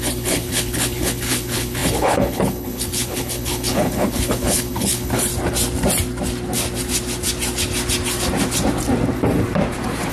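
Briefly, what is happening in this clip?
Stiff brush scrubbing an angle grinder's housing parts in foamy cleaning liquid, with a few sharp knocks as the parts bump the washer tub. A steady low hum from the parts washer's pump runs underneath.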